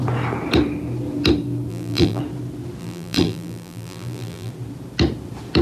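Six sharp strikes of a mallet on a leather backgrounding stamp, unevenly spaced: the background spaces of a tooled leather pattern being stamped down.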